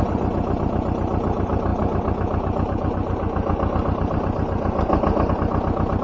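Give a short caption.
Goldoni compact tractor's engine starting.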